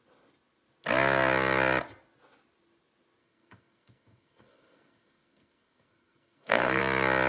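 A desoldering gun's vacuum pump runs in two bursts of about a second each, a steady buzz with a hiss of suction, pulling molten solder from a tantalum capacitor's through-hole legs to free it from the board.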